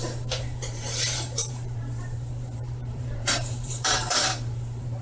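Metal cupcake tins being handled: scattered clinks and clatters, with the loudest cluster about four seconds in.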